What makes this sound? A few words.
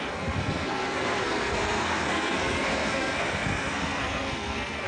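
truck engine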